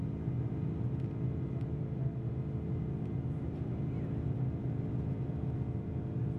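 Boeing 747-400 with GE turbofan engines heard from inside the cabin over the wing during the climb after take-off. The noise is loud and steady, a low drone with several held tones and no change in level.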